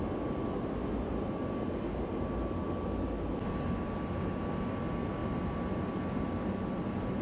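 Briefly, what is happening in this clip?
Steady cabin noise inside an E-3A AWACS jet: an even engine and airflow noise, strongest in the low end, with a thin steady whine running through it.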